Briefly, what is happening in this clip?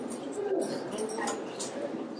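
Indistinct murmur of several people talking quietly in a meeting hall.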